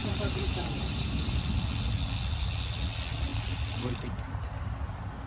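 Wind rumbling on the microphone while cycling, over the steady buzz of a bicycle's rear-hub freewheel as the rider coasts; the buzz cuts off suddenly about four seconds in, as pedalling resumes.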